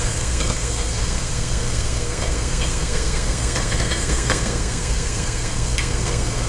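Food frying at a low sizzle in pans on an electric stove, with a spatula stirring and scraping in a pan and a few light clicks, over a steady low hum.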